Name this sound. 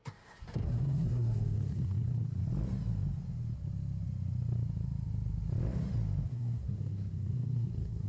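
motorcycle engine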